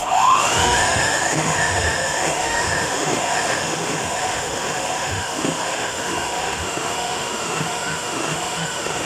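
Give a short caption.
Electric hand mixer beating flour into cake batter.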